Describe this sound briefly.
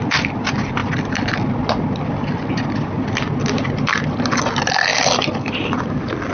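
Crisp, hollow pani puri shells being cracked open and bitten.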